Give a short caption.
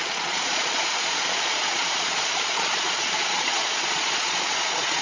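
River water rushing steadily, a loud unbroken noise with no change in level.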